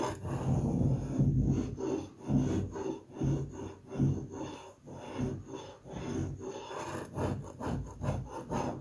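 Utility knife blade scraping across painted plasterboard in short, uneven strokes that come faster near the end, working at matt emulsion that has failed to take over the primer and pooled at the edges.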